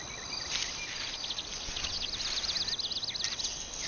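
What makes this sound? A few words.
bee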